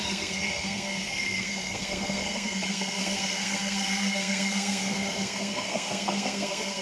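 A standing train at a railway station gives off a steady droning hum that holds one pitch throughout. A low rumble swells briefly about one and a half to two and a half seconds in.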